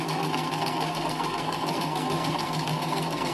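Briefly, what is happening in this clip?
Domestic sewing machine running at a steady speed, stitching free-motion embroidery through a free-motion presser foot.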